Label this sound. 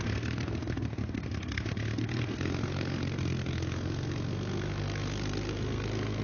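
aircraft engine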